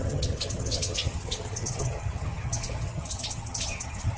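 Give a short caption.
Heavy rain falling steadily on pavements and grass.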